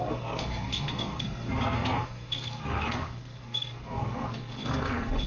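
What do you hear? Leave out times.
Siberian husky puppy play-growling and whining over and over while wrestling with an adult husky, over a steady low hum.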